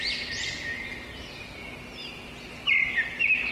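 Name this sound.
bird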